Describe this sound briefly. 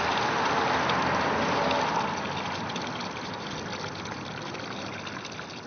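Fountain water jet splashing and pouring steadily onto the ground.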